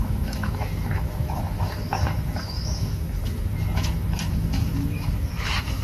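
Labrador retriever chewing and biting into a large grilled sandwich: faint, irregular smacking and crunching bites.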